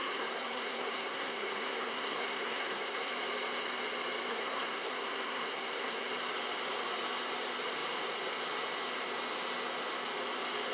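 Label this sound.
hair dryer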